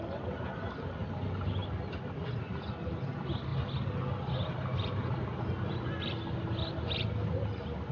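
Outdoor ambience: a steady low rumble and a constant thin high-pitched hum, with a run of short bird chirps through the middle.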